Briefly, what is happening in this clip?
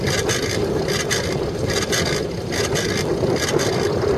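A bicycle rolling over hard, dusty desert ground, heard from a camera mounted on the bike: a steady rolling noise with a fast, even rattle from the bike throughout.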